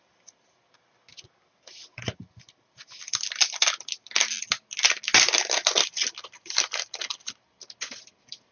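A trading card pack wrapper being torn open and crinkled: a soft knock about two seconds in, then a fast run of crackles for about five seconds, with one sharp snap in the middle.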